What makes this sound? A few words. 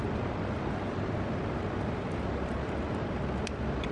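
machinery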